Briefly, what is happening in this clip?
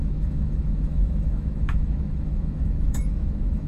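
Airbus A320 cabin noise while taxiing after landing: a steady low rumble from the idling engines and the plane rolling over the tarmac, with engine hum underneath.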